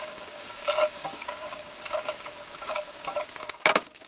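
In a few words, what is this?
boiling water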